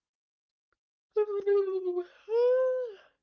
Speech > Solo speech
Follower alert - Made with Clipchamp
Followers want this as a follow sound alert, so... here I am lol